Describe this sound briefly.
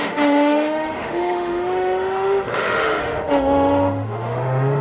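Modified cars' engines and exhausts accelerating away, the pitch climbing and dropping back at each gear change.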